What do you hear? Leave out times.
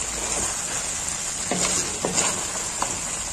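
Fish and fermented bamboo shoot sizzling in a metal wok.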